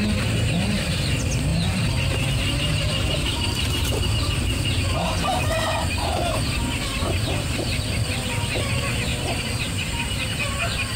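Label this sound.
rooster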